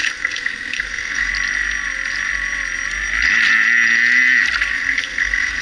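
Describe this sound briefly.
Traxxas Spartan RC boat's brushless motor whining at low throttle, heard through the onboard camera.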